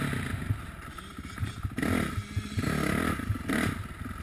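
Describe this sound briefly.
Honda CRF450R dirt bike's single-cylinder four-stroke engine revving up and down over and over as it is ridden along a rough dirt trail.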